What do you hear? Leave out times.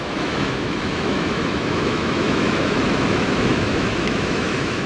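Sea surf washing against a rocky shore.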